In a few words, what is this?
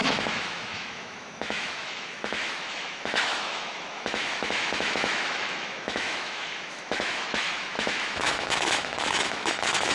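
gunfire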